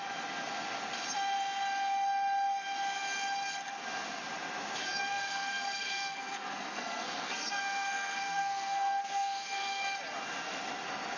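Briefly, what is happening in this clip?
The spindle of a 1325 CNC router whines steadily as its bit engraves a board.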